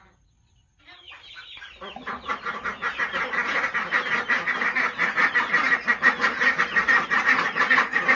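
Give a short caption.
A flock of young domestic ducks calls continuously as they crowd around to be fed.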